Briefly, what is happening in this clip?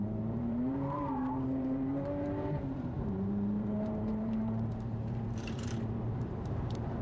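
Tuned twin-turbo straight-six of a Devotec-prepared 477 hp BMW 1M heard from inside the cabin while being driven on a circuit, its engine note rising and falling with throttle and gear changes. A few short sharp clicks cut through it.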